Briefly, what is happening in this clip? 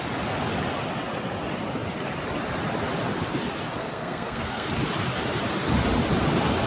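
Small sea waves breaking and washing up a sandy beach in a steady wash that swells and eases as each wave comes in.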